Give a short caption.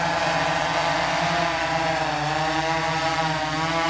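RS8 multi-rotor crop-spraying drone in flight, its propellers giving a loud, continuous buzz whose pitch wavers up and down as it manoeuvres.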